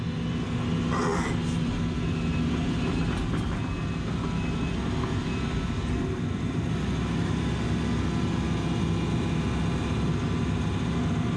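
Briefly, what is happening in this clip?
Case CX80 excavator's diesel engine running steadily while the hydraulics work the boom and thumb, heard from inside the cab.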